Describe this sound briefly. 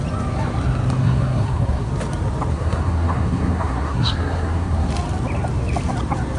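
Chickens clucking.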